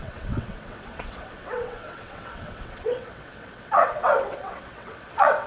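Dogs barking: two short barks about four seconds in and another near the end, over a quiet outdoor background.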